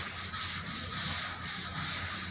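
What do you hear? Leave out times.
A cloth wiping chalk writing off a chalkboard.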